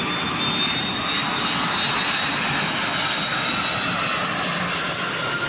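Jet engines of a twin-engine widebody airliner passing low overhead with its landing gear down on approach to land: a steady loud rumble and rushing noise with a thin high whine.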